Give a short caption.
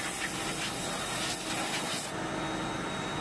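Steady machine-shop din from running CNC turning machinery.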